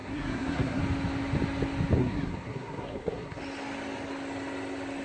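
Wheel loader's diesel engine running steadily with a constant hum, heard from inside a loader cab, with a few low knocks about two to three seconds in.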